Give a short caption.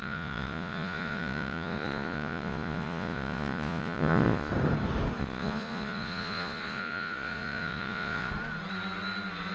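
SK450 quadcopter's brushless motors and propellers buzzing, heard from on board, the pitch wavering with the throttle through flips and rolls.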